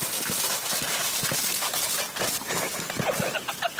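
Golden retriever puppy scuffling after a ball in snow and dry fallen leaves: a faint, irregular run of soft crunches, rustles and light knocks from its paws and the ball.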